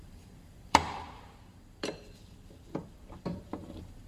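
Metal spanner clinking and knocking against the oil hose fittings under the engine: one sharp clink with a ringing tail about a second in, then a few lighter knocks.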